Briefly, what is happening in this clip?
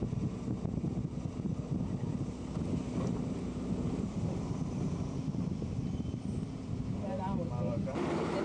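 A car driving, heard from inside the cabin as a steady low rumble of engine and road noise.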